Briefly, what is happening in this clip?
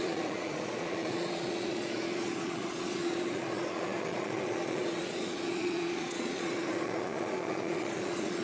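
Carpet Pro commercial upright vacuum cleaner running steadily as it is pushed over carpet, a constant motor hum with airflow noise.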